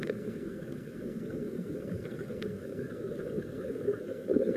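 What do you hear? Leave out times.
Underwater rumble and bubbling heard through a camera's waterproof housing, from air escaping the sea-walk helmets.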